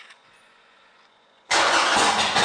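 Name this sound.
motorcycle engine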